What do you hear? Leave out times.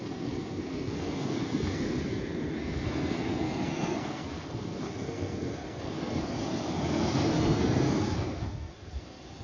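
Small sea waves breaking and washing up a sandy shore.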